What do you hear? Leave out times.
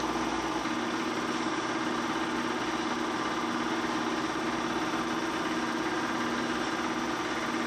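Bell & Howell 253-A 8mm film projector running steadily, a constant mechanical whir that does not change.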